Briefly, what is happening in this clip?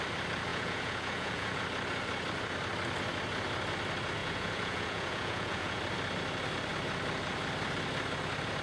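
Heavy tow trucks' diesel engines running steadily, driving the hydraulic booms during a heavy lift.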